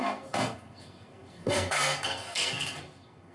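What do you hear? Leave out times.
Metal kitchenware clanking and scraping: an aluminium pressure cooker and its lid, a spoon in a stainless-steel bowl, and a steel ladle knocking inside the cooker. A series of sharp clanks.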